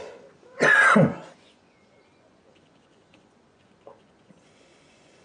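A man's single loud cough about half a second in, after a breath in.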